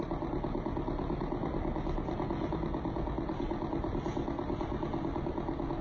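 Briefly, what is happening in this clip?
Handheld percussion massage gun running, its head pulsing against a cat's backside: a steady, rapid, even pulsing.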